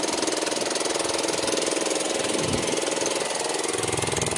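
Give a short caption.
Small river boat's outboard motor running steadily, heard from on board, with a low knocking chug.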